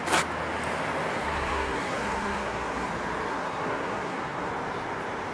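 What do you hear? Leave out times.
Steady street traffic noise.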